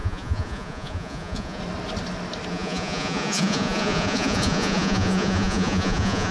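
Steady background hum in a workshop, growing a little louder in the second half, with a few small metallic clicks as a brake caliper bolt is handled and started by hand.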